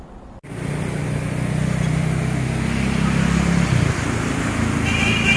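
A motor vehicle's engine hum, coming in about half a second in and dropping away about four seconds in, over a steady background of traffic noise.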